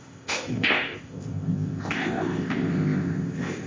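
Pool balls on a billiard table: a sharp knock and thud about half a second in, followed by a steady low rolling rumble of a ball for about two seconds.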